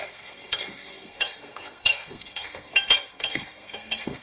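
Metal slotted spatula scraping and clinking against a metal wok as chicken pieces and lotus root slices are stirred and tossed. There are about a dozen irregular ringing clinks over a low frying sizzle, the loudest a little past halfway.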